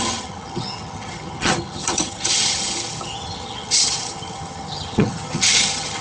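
Steady hiss of a sandblast cabinet's blast gun that cuts off under half a second in. Then the metal latch of the cabinet's side door clicks sharply, followed by a couple of lighter clicks, a knock and short swishes as the door is handled and opened.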